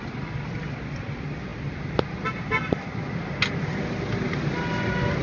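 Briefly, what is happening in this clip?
Steady street traffic rumble from passing motor vehicles.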